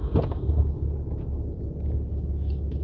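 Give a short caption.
6.7-liter Cummins diesel engine of a 2020 Ram 2500 starting right up and settling into a steady idle, heard from inside the cab.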